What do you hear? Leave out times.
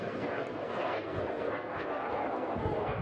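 Display aircraft flying overhead: loud, steady engine noise with a pitch that sweeps as it passes.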